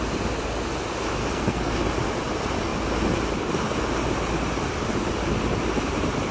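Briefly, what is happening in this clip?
Steady rush of wind buffeting the microphone, mixed with water noise, on the deck of a ferry.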